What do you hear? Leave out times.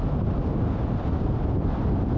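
Steady rushing wind noise buffeting the microphone, heavy in the low end, with no distinct events.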